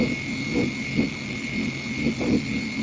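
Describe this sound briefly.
Electric car-polishing machine running under load, spinning a pad of one-step cutting compound across a paint panel on the first polishing pass.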